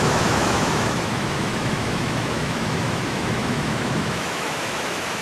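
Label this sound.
waterfall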